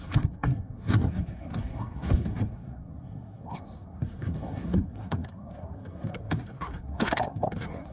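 Irregular knocks and clicks of a plastic wheel-well splash shield and push-rivet trim clips being handled, over a steady low rumble.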